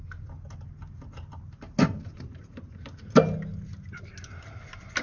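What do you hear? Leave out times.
Scattered plastic clicks and knocks of an engine wiring harness connector being worked loose by hand, its locking tang pried up with a screwdriver while the plug is pulled.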